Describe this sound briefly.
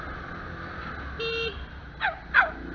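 Motorcycle engine running under the rider on a city street.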